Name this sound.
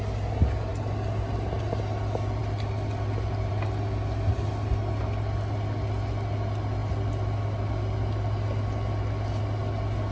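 puppy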